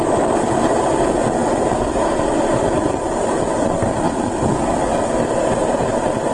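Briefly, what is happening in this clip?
Circa-1926 Reid Type A two-stroke oil field engine running steadily with its belted line shaft machinery.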